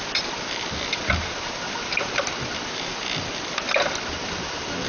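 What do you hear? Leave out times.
Light clicks and knocks at uneven intervals from a diver's vintage twin-cylinder scuba rig and footsteps as he walks, over a steady faint hiss.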